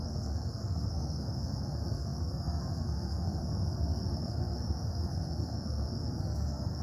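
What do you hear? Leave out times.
Steady low industrial rumble from the Casting Solutions foundry, unbroken throughout, with a constant high insect trill over it.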